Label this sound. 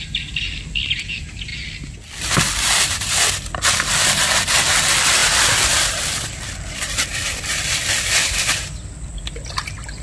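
water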